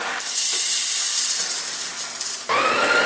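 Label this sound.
coffee grinder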